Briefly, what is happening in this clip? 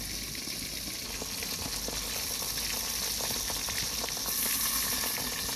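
Pork and wax gourd cooking in a pot over a wood fire, a steady hiss, stirred with a wooden spoon.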